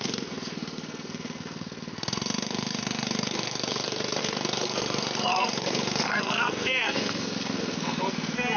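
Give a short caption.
Small youth ATV engine running steadily.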